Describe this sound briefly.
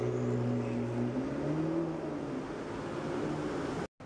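McLaren MP4-12C's twin-turbo V8 pulling away at low speed.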